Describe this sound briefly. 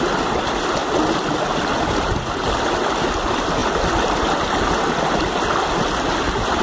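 Shallow river flowing over rocks, a steady rushing of water.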